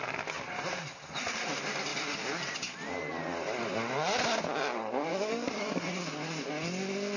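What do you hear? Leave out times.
Rally cars at full speed on a special stage, one after another.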